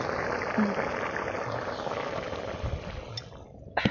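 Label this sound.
boiling curry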